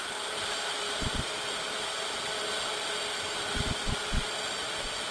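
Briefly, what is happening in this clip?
V-tail octocopter's eight motors and propellers hovering: a steady whirring hiss with several fixed whining tones, holding the same pitch.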